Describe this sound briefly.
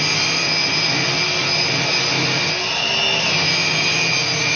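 Table saw running steadily while ripping a thin strip of wood fed along the fence, its whine dipping briefly a few times as the blade takes the load.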